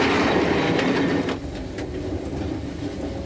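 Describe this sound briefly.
Electric train running past, with a steady hum and clicks of the wheels over the rails.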